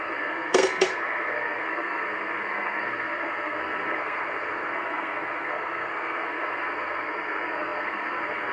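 Static hissing steadily from the speaker of a Lafayette CB base station on channel 38 lower sideband, with no station answering the call. Two short bursts of noise come just over half a second in.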